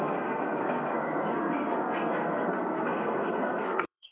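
Steady cabin noise of a jet airliner in flight: an even rush of engine and airflow noise heard from a window seat over the wing. It cuts off abruptly near the end.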